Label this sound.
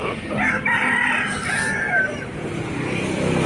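chicken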